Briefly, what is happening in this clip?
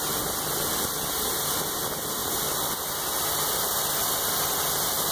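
1988 GMC C7000 truck's carburetted gasoline engine idling steadily, heard with the hood open.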